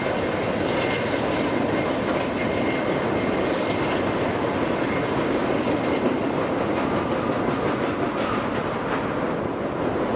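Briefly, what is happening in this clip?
Freight train rolling past: a steady rumble of wheels on the rails with the clickety-clack of cars passing over rail joints.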